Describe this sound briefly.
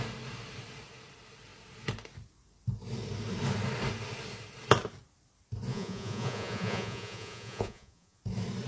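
Knife slicing through packed kinetic sand over and over.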